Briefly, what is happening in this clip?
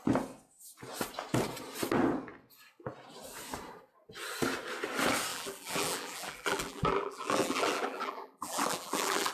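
Cardboard graphics card box handled in gloved hands: the cardboard rubs and scrapes, with several sharp knocks as it is set down and its lid is lifted off the foam insert.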